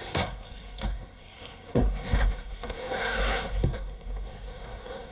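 Cardboard box being opened and handled: a few soft knocks as the lid comes off and the box is moved, and a rustling rub of cardboard sliding about three seconds in.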